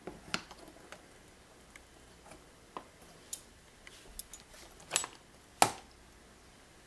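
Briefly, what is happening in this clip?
Scattered sharp clicks and knocks, about a dozen at uneven intervals, from handling glass-fronted snake enclosures and metal feeding tongs.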